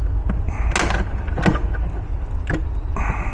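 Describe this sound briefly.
Plastic battery-case lid clicking and cracking as it is worked loose by hand: scattered sharp clicks throughout.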